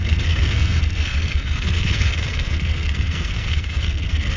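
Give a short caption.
Kawasaki Versys 1000's inline-four engine running steadily at cruising speed, mixed with a constant low rush of wind on the microphone.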